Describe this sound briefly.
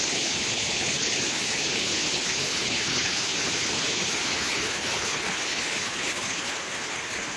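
Floodwater from heavy rain rushing in a loud, steady rush.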